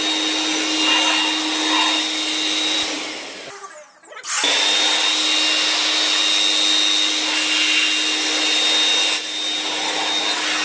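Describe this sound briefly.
HILDA 600W handheld electric air blower running: a steady high motor whine over rushing air.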